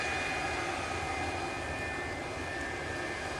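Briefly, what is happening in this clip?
Airbus A320 airliner's jet engines running loud and steady with a whine as the jet rolls along a wet runway, tyres throwing spray.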